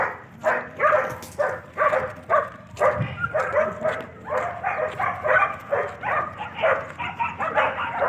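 Dogs barking repeatedly, about two barks a second, from a pack of young dogs playing together.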